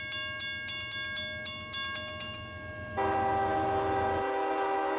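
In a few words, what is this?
train horn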